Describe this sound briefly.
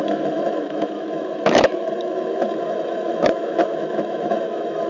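Onewheel XR electric skateboard riding on a concrete sidewalk.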